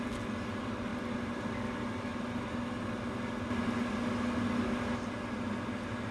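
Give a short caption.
A steady motor hum with several held tones in a kitchen over a simmering stew pot.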